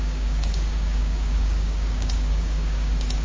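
Computer mouse clicking: three quick double-clicks, each a pair of light clicks, over a steady low hum.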